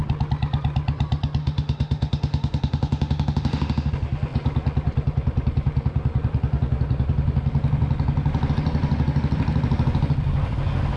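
Motorcycle engine running while riding, with a rapid, even exhaust beat.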